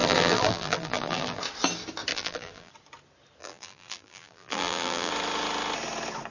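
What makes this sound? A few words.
sewing machine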